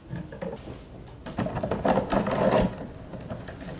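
Willow rods being worked by hand: a run of dry clicks, knocks and rustles, busiest from about a second and a half to three seconds in.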